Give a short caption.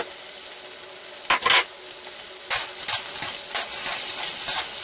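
Chicken and sliced vegetables sizzling in a hot steel wok while a metal spatula scrapes and knocks against the pan. A steady hiss is broken by frequent sharp clacks.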